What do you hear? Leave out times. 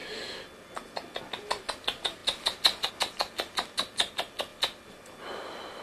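Mute swan and cygnets at close range: two short high squeaky calls.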